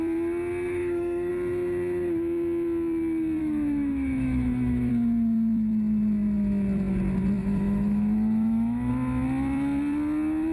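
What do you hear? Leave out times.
Kawasaki ZX-6R 636 inline-four engine running at high revs on track, its pitch rising and falling with the throttle.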